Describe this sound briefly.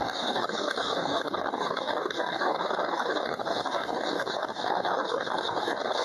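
Small boat running at speed behind a Yamaha 90 hp outboard: a steady rush of wind on the microphone and spray off the hull, with no clear engine pitch standing out.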